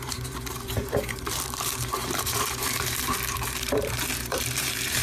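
A small cardboard blind box being opened and handled: scattered rustles, crinkles and light taps of cardboard and packaging, one after another.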